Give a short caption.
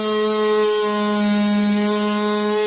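Small handheld power tool running continuously against door-frame trim, a steady buzzing hum whose pitch sags and wavers slightly as it bears on the wood.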